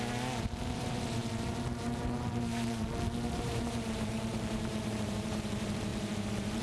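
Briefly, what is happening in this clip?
DJI Phantom 2 quadcopter's electric motors and propellers buzzing, heard from the camera mounted on the drone, with wind on the microphone. The pitch steps up and down as motor speeds change.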